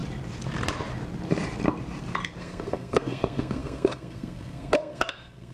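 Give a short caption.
Irregular light clicks and knocks as a small plastic jar is handled, its lid twisted open and the jar tipped.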